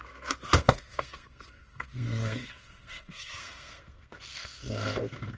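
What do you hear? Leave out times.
Cardboard record mailer being handled and pulled open: cardboard rubbing and scraping, a few sharp knocks and clicks.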